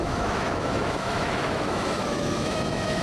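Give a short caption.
FPV racing quadcopter's brushless motors and propellers whining, the pitch wavering up and down as the throttle changes, over a steady rush of air.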